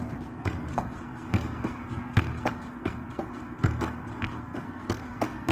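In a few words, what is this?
football kick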